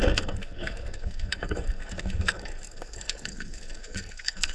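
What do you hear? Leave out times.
Water moving and bubbling against an underwater camera housing, with scattered clicks and knocks.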